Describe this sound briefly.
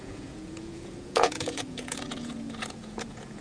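Scattered metallic clicks and clinks as a new brake line is worked in a hand tube bender and handled, over faint wavering tones.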